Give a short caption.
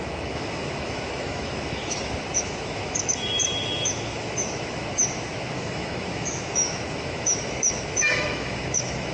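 Small birds chirping.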